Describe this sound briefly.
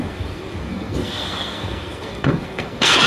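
A lifter's sharp breaths between barbell back-squat reps.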